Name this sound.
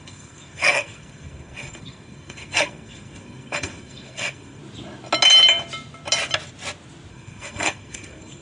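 adjuster nut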